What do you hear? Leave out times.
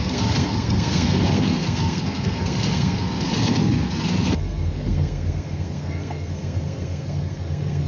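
Industrial paddle mixer for PVC ball material running with a steady low motor hum. The sound changes abruptly several times.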